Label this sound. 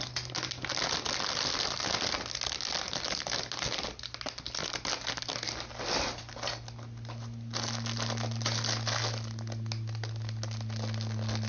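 plastic bag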